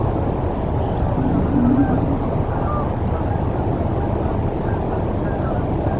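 Steady low outdoor rumble with faint, scattered waterfowl calls, including one lower call about two seconds in.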